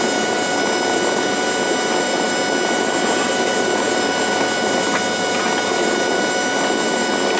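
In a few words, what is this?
electrical hum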